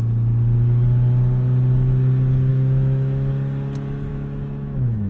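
XV20 Toyota Camry's engine pulling hard through a broken-off, open exhaust, its loud note rising slowly in pitch, then dropping sharply about five seconds in.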